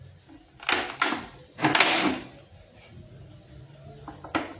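Thin clear plastic bottle crackling as it is gripped and pierced with a hot iron rod that melts small holes in it: a couple of crackles about a second in, the loudest around two seconds, and a shorter one near the end.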